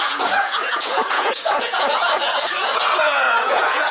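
Several people laughing and shouting at once, loud and without a break.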